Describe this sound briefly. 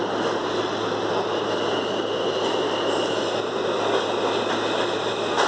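R160 subway train pulling into the station and running along the platform as it slows to a stop: a steady rumble of wheels on rails.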